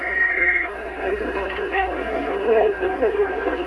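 A BBC shortwave news broadcast received in lower sideband on a MiniSDR software-defined radio and heard through its speaker: a narrow, band-limited voice with a steady faint whistle under it. A brief warbling trill sounds near the start.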